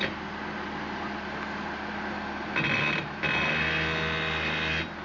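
Land Rover LR2's 3.2-litre straight-six running as the SUV crawls slowly over rocky trail. Past the middle it gets louder for about two seconds, with a steady high whine over the engine note, then settles back.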